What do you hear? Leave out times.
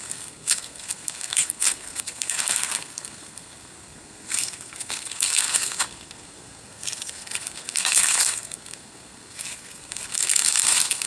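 Slime packed with small pearl beads being squeezed and stretched by hand, the beads rubbing and clicking against each other in bursts of many small clicks.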